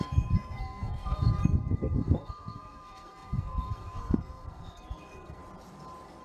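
Short, ringing chime tones at many different pitches, scattered throughout, over a steady faint whine. Low rumbling gusts come in the first few seconds and again briefly near the middle.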